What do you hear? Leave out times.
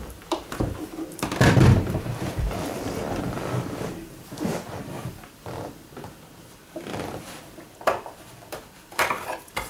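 Plastic casing of a Tesla A5 radio cassette recorder being handled and turned around.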